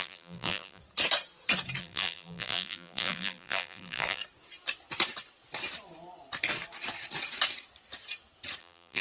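A hand hoe's metal blade chopping into and breaking up clods of dry soil, in quick repeated strokes about twice a second, each a sharp crunchy strike.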